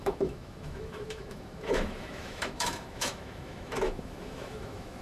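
A string of short clicks and knocks, about seven, spread over several seconds as a desktop PC is plugged in and switched on and a disc is loaded into its CD-ROM drive tray.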